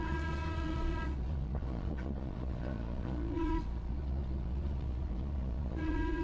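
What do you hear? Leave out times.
1949 General Electric diesel-electric locomotive, its Cummins six-cylinder diesel running steadily.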